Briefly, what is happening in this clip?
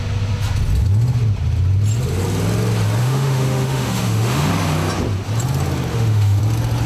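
Rock crawler engine revving up and down in repeated bursts as it climbs a rocky ledge under load.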